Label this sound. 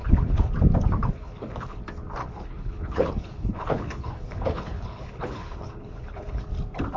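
wind and waves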